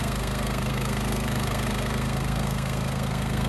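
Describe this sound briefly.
Woodland Mills HM126 portable sawmill's engine running steadily at constant speed while its band blade cuts through a cedar log, throwing sawdust.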